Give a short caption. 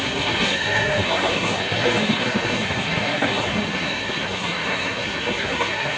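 Indian Railways express passing close by at speed, its LHB passenger coaches running over the rails with a steady rumble and clatter of wheels.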